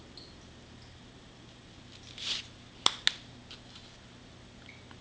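Small handling noises at a hobby worktable: a brief rustle about two and a half seconds in, then two sharp clicks in quick succession as small hard objects are handled or set down.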